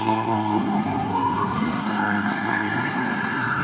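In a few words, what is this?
siren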